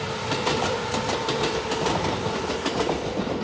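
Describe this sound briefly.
JR West's La Malle de Bois tourist train, a converted 213 series electric multiple unit, passing close by: it grows louder.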